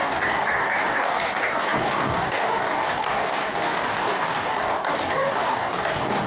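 A group of children clapping together, a dense, continuous patter of many hands.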